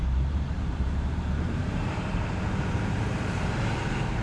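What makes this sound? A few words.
car interior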